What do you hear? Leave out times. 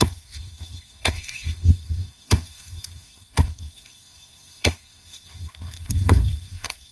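Hatchet chopping into a fibrous, charred stump.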